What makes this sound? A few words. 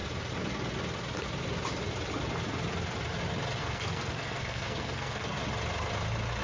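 vehicle engine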